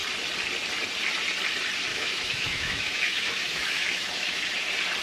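Panko-breaded cod fillets frying in hot oil in a cast-iron skillet: a steady sizzling hiss of the oil, with a few low knocks about two and a half seconds in.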